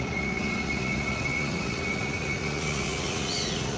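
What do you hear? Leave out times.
Double-deck electric train at a station platform, its onboard equipment giving a steady hum with a few held tones.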